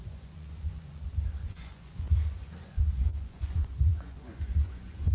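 Irregular low thumps and bumps of people moving about, footsteps on the platform and people sitting down in their seats, with a faint murmur of voices.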